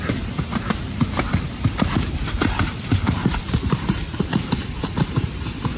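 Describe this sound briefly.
Hoofbeats of a Drum Horse on a soft dirt arena.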